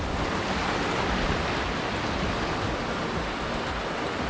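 Sea surf washing steadily against concrete breakwall blocks, with wind buffeting the microphone.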